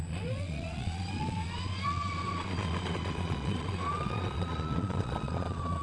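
RC model Pilatus PC-6 Porter's motor and propeller throttling up for a takeoff run. It is a whine that climbs steadily in pitch over the first two seconds, then holds high and wavers slightly, edging up again near the end.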